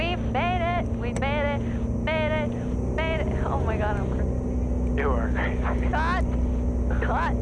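Kitfox light aircraft's propeller engine running steadily under voices, heard from the open cockpit as the plane sits on the runway, with a deeper rumble building from about two and a half seconds in. The sound cuts off abruptly just before the end.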